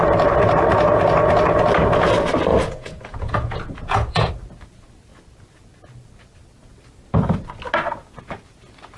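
Bernina electric sewing machine running steadily, its needle piercing several layers of natural leather with no thread, then stopping a little over two and a half seconds in. After it stops come a few scattered clicks and knocks as the leather is handled.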